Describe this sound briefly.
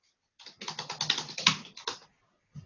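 Typing on a computer keyboard: a few scattered keystrokes.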